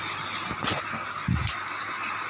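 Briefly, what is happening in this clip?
Metal spatula stirring boiled peas frying in oil in a steel kadai: scraping with a few sharp knocks against the pan, over a faint steady sizzle.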